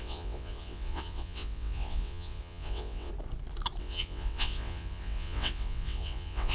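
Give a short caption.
Close-up chewing and biting of fried carp, with scattered small crunches.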